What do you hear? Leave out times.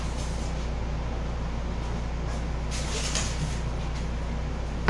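A few sharp knocks and clatters of hand tools being picked up and set down on a plywood workbench.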